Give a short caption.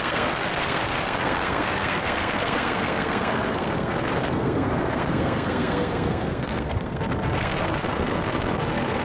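Jet engine noise from a Boeing 777 passing low overhead on final approach, loudest as it comes over.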